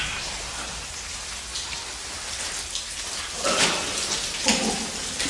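Water dripping and spattering steadily from the wet rock of an underground tunnel, a constant patter like rain, with two louder scuffs about three and a half and four and a half seconds in.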